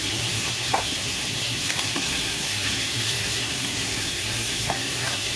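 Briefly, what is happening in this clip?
Pork belly, onions and tomatoes sizzling in a frying pan while a wooden spatula stirs them, with a few light clicks of the spatula against the pan. A steady low hum runs underneath.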